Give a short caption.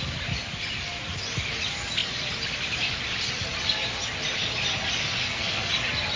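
Outdoor field ambience: a steady hiss with faint bird chirps, over a low rumble.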